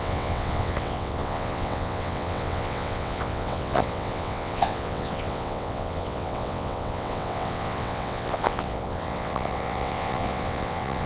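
Water showering from the rose of a metal watering can onto leafy vegetable plants and soil, a steady patter like rain, with a few sharp clicks here and there.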